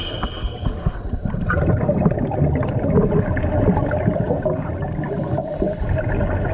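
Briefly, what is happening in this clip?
Underwater sound picked up by a GoPro camera in its waterproof housing.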